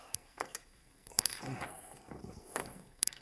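A few scattered light clicks and clinks of hand handling, with a short mumbled sound about one and a half seconds in.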